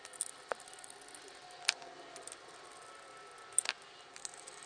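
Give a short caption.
Small hand screwdriver turning screws into the plastic case of an old Milwaukee 18-volt battery top being put back together: a few light, sharp clicks scattered through, with faint squeaks as the screws bite into the plastic.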